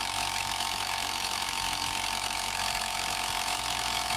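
Handheld power tool running steadily on the crankshaft pulley bolt of a Cummins 6BT diesel engine, a steady whine over a loud rush of noise, cutting off sharply near the end.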